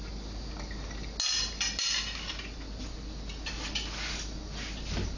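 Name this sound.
fork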